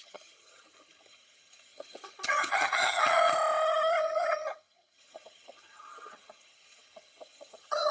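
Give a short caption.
Rooster crowing again and again.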